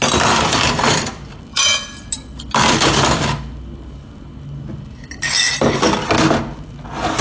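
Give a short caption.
Dishes and cutlery clinking and clattering as they are handled.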